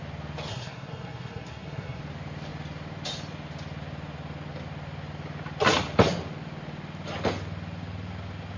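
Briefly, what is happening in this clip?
A vehicle engine idling steadily at a fire-service response van, broken by several sharp knocks and clunks.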